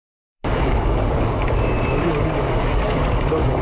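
Dead silence, then about half a second in a steady low rumble of a car driving, engine and road noise, starts abruptly, with faint voices under it.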